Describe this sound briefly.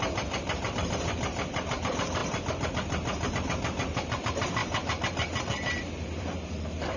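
Komatsu JTHB210 hydraulic breaker on a Komatsu PC210 excavator hammering rock in a rapid, steady rattle of blows over the running diesel engine.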